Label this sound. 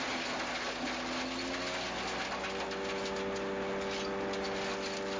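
husk shredder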